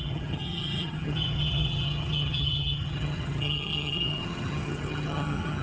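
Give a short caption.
Riding a two-wheeler through city traffic: a steady low rumble of engine and wind, with about six short vehicle horn toots along the way.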